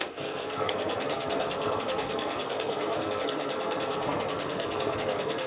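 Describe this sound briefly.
Honda SH50 scooter's small two-stroke engine running steadily.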